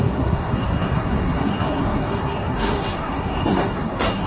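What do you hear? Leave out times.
Heavy truck hauling a low-loader trailer manoeuvring in reverse.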